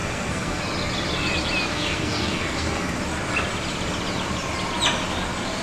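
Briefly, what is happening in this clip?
Many short, high chirping and sweeping animal calls over a steady hiss and low hum.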